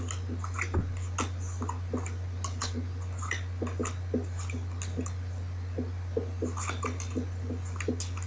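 Playing cards being dealt one at a time onto a quilt-covered table: faint, irregular clicks and taps as each card is handled and laid down, over a steady low hum.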